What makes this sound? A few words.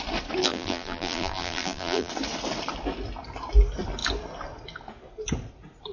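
rustling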